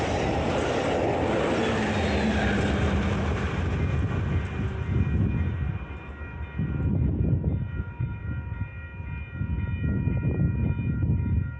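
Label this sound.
passenger train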